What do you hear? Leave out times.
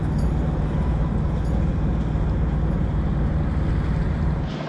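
Boat engine running steadily with a low hum, while wind rumbles on the microphone.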